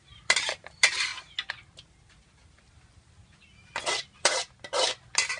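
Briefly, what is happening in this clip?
Metal spatula scraping and clinking against a wok and a plate in short bursts of strokes with quiet gaps between, as stir-fried pork and pineapple is scooped out onto a plate.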